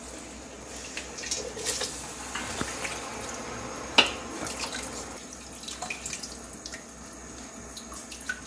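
Water dripping and trickling off soaked sweet potato starch glass noodles lifted from a bowl of water, with scattered snips of kitchen scissors cutting the noodles and one sharper click about halfway through.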